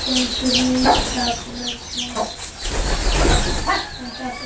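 Birds calling around a flock of feeding rock pigeons: short high chirps that drop in pitch, repeating every half second or so, over a low, broken cooing in short notes.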